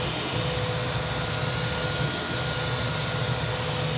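3D printer's stepper motors whining as the toolhead sweeps back and forth over the bed during a rapid bed-mesh scan, over a steady fan hiss. The whine breaks off briefly at the turns, about every two seconds.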